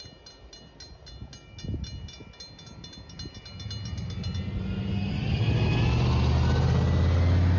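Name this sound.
freight train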